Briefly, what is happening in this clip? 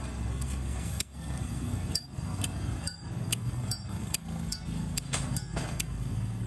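Brass-cased Zippo windproof lighter lid being flipped open and snapped shut over and over: sharp metallic clicks, each with a short bright ring.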